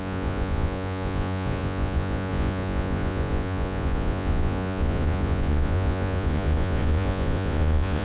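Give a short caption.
Steady low rumble of a car's engine and road noise, heard from inside the car in slow traffic.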